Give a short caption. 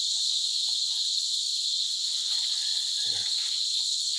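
Steady, high-pitched insect chorus in the garden vegetation, one continuous shrill drone that neither stops nor changes.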